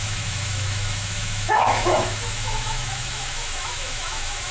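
A single short dog bark about two seconds in, the loudest sound, over a steady low hum that stops near the end.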